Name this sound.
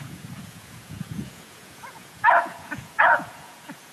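dog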